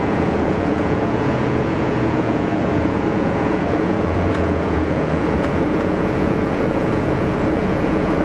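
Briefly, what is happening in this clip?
Cummins ISL diesel engine of a Gillig Phantom transit bus running, with a steady drone whose pitch shifts a few times.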